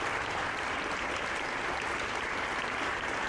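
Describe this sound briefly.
Audience applauding.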